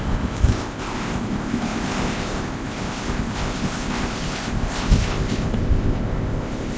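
Choppy water rushing and slapping with wind buffeting the microphone, from a boat under way. A faint steady hum joins in about two seconds in.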